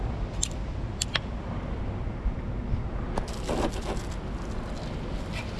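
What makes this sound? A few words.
hose spray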